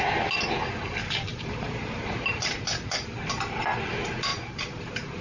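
Close-up eating sounds: noodles being slurped and chewed, with irregular sharp clicks and taps of chopsticks against a metal tray.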